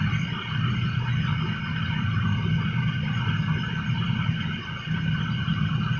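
Steady drone of ventilation fans in an aircraft paint shop: a low hum with a steady higher whine over it, unchanging throughout.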